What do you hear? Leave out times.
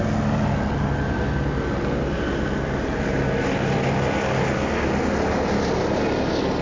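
Police helicopter circling overhead, its rotor and engine chopping steadily.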